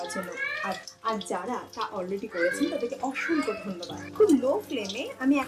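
Batter-coated bhetki fish fillet sizzling in hot oil in a steel kadai, with a voice talking over it throughout.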